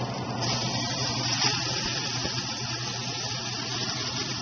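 Chicken pieces sizzling as they go into a pot of hot oil with onions and garlic; the sizzle swells about half a second in and then runs on steadily.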